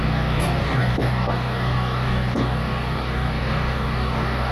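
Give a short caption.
Wolfe Ridge 28 Pro log splitter's small gas engine running steadily, with a handful of sharp knocks and cracks scattered through as split firewood is pushed off and handled on the steel table.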